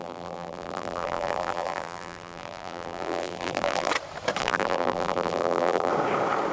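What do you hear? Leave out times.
Skateboard wheels rolling, the rolling noise swelling and fading several times as the board passes.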